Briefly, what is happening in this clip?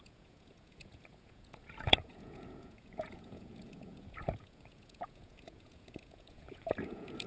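Muffled underwater sound through a waterproof camera housing: swells of water movement with scattered sharp clicks and knocks.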